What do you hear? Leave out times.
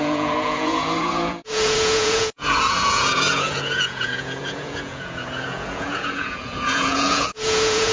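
Cars doing donuts on pavement.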